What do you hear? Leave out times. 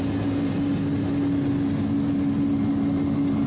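Boeing 777's jet engines running at low power as the airliner taxis, a steady hum with a few low tones.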